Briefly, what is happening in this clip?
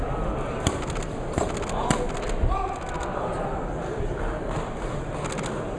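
Boxing-hall crowd voices and shouting.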